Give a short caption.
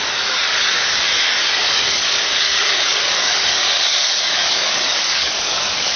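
Double-headed LMS steam locomotives, a Black Five and a Jubilee, passing slowly.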